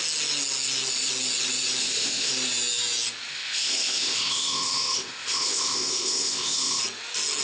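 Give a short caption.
Angle grinder with an abrasive disc grinding down weld beads on a steel strip frame, cutting in repeated passes with short breaks between them.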